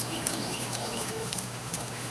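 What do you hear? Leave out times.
A horse's hooves trotting on the sand footing of a dressage arena.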